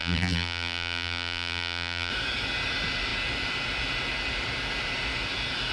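Small 3D printer cooling fans running, a steady whirring hiss with a faint high whine in it, blowing through the dual part-cooling ducts onto a dish of water. A single sharp knock about half a second in.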